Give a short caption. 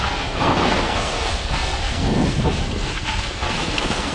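Wind rushing over the microphone of a camera carried down a ski slope, mixed with the scrape of snow under the moving rider.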